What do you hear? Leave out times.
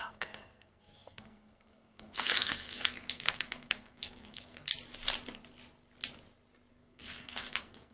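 A Quest protein bar's foil-plastic wrapper being torn open and crinkled by hand. A few light crackles come first.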